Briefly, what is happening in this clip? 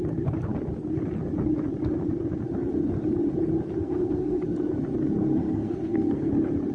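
Motorboat engine running steadily, as on a bangka ride, with wind noise on the microphone.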